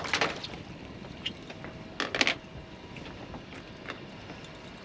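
Wind buffeting the microphone over water sounds around a small boat, with two short rushes of noise, one near the start and one about two seconds later.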